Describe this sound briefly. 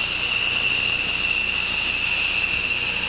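F-15 jet engines idling on the ramp: a steady, high-pitched turbine whine over a dull rush.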